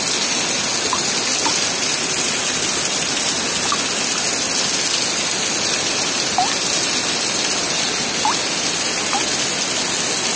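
Steady rain, an even hiss, with short plinking notes every second or so.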